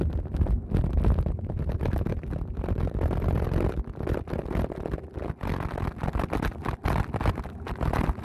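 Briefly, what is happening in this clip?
Bicycle rolling over brick paving.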